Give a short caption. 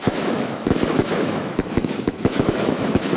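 Professional fireworks display.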